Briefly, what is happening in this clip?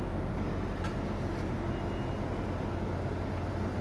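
Diesel engines of a Bombardier Itino railcar idling with a steady low drone.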